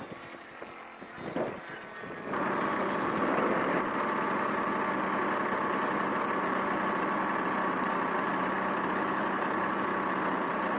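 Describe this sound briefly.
Radio-controlled model airplane engine.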